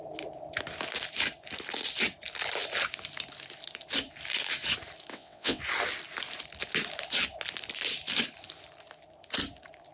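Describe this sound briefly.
Glossy slime squished, pressed and poked by hands, giving sticky crackles and popping air pockets.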